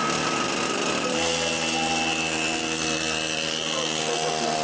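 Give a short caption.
Small racing kart engine running and revving, its buzz rising and falling in pitch as the kart pulls away and drives along the track.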